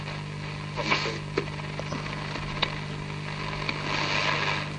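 Pionier valve radio receiver tuned between shortwave stations: a steady hiss of static with a low buzz and a few sharp crackles as the dial is turned. The buzz is interference, which the uploader puts down to energy-saving bulbs and switch-mode power supplies.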